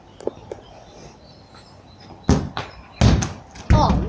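A football kicked hard, a sharp thud about two and a half seconds in, then a second loud impact less than a second later as the ball strikes its target, followed by a couple of smaller knocks as it comes to rest.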